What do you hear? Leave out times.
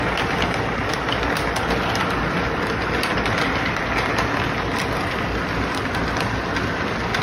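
Electric model train running along its track: a steady running noise with many small clicks from the wheels on the rails.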